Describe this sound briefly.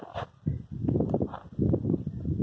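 Footsteps and bean plants brushing and rustling against someone walking through a bean field: an irregular scuffing with a few sharp clicks.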